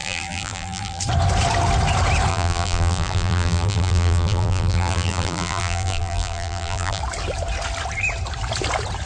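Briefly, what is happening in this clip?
Water trickling and splashing in shallow pond water where a fishing net is being worked.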